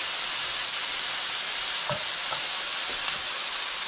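Seasoned oxtail frying in hot oil in a pot, browning: a steady sizzle, with a couple of faint ticks about one and a half seconds in.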